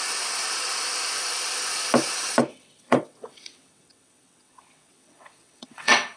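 A steady hiss that cuts off abruptly about two seconds in, overlapped by three sharp knocks. A few faint ticks follow, then one last knock near the end, the loudest of all.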